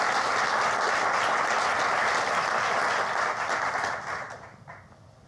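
Audience applauding: dense clapping from a seated crowd that fades out about three and a half to four and a half seconds in.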